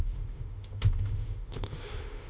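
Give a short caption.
A power cable being handled and routed by hand: irregular clicks, taps and rustling.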